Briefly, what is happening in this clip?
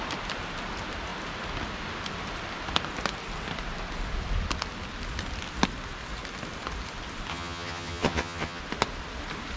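Steady rain falling, with many individual drops striking nearby surfaces as sharp, irregular ticks.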